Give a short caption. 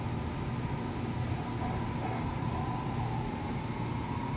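Interior running noise of an AnsaldoBreda P2550 light rail car at speed.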